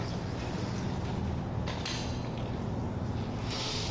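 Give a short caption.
Self-balancing hoverboard rolling across a concrete warehouse floor.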